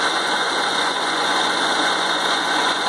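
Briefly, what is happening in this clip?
Electric mixer grinder running at full speed, grinding fried peanuts, onion, coconut and chilli with a little water into a chutney paste.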